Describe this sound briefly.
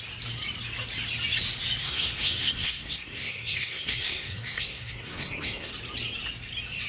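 A flock of caged budgerigars chattering and warbling nonstop, a dense stream of rapid chirps with no pauses. This is the busy warbling that male budgies use in courtship and that is played to get budgies breeding.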